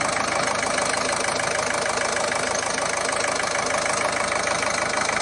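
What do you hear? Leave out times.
Ford 1.5 TDCi four-cylinder diesel engine idling steadily, with a rapid, even diesel tick. It has been freshly repaired after a jumped timing belt and bled of air, and is running evenly while still settling into its adaptive idle.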